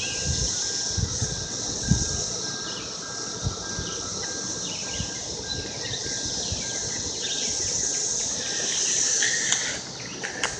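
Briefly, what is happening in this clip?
Background chorus of periodical cicadas: a steady high buzzing drone.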